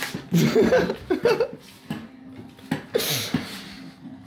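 Boys laughing and letting out short wordless shouts, with a breathy burst of laughter a little past the middle.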